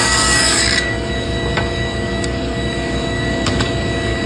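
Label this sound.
table saw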